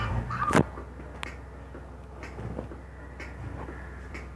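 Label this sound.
clock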